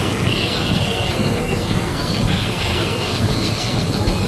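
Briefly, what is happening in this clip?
Open-air ambience.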